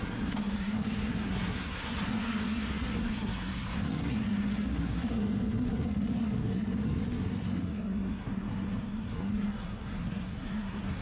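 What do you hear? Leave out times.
Car driving in the rain.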